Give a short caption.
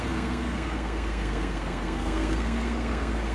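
Exhaust of a Volvo 740's B230K 2.3-litre four-cylinder engine, heard at the tailpipe with the catalytic converter removed. It idles steadily for the first two-thirds.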